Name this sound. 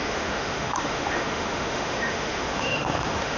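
ambient noise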